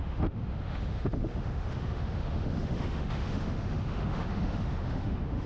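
Wind buffeting a GoPro Hero 12's microphone as the wearer skis downhill at speed, a steady low rumble of noise. Over it runs the hiss of skis on packed snow, with a few sharper scrapes of ski edges in the first second or so.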